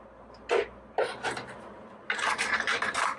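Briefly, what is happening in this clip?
Cardboard model box being opened and a clear plastic tray being slid out and handled.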